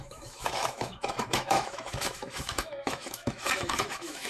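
Clear plastic wrapping on a trading-card hanger box being torn and unwrapped by hand: irregular crinkling and crackling, with the sharpest crack about one and a half seconds in.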